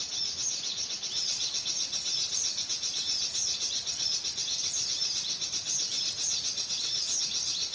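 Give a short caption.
Steady high-pitched chirping.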